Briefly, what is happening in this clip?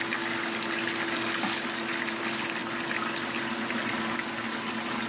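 Gold Cube gold concentrator running: its recirculating water pump hums steadily while water gushes and splashes continuously through the cube's trays.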